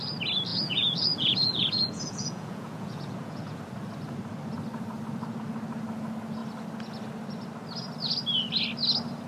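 A songbird singing in two bursts of rapid, high warbling phrases, one near the start and one near the end, over a steady low outdoor hum.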